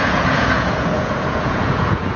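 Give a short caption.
Electric-locomotive-hauled passenger train passing close by.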